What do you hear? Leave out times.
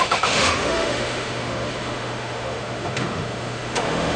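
A car door shuts with a single thump.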